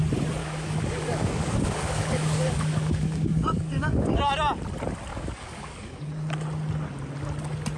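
A distant jet ski's engine drones as a steady low hum, dropping out for about a second just past the middle, over wind on the microphone and splashing water. A voice calls out briefly about four seconds in.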